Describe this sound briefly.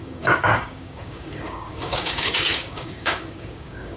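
Kitchen knife peeling and cutting an apple: faint, intermittent scraping and slicing sounds with a few light clicks.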